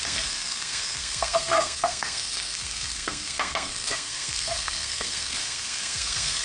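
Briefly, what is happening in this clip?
Spiced beef mince frying in a non-stick pan over medium-high heat: a steady sizzle, with the spatula scraping and knocking against the pan as the mince is stirred, the spices being cooked off.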